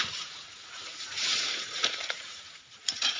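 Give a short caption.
Tall grass and leaves rustling and crackling against someone crawling through them.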